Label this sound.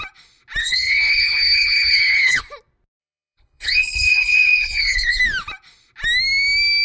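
scream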